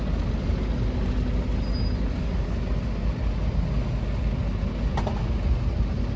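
Volvo B5LH hybrid double-decker bus pulling away from the stop, its engine running steadily amid street traffic.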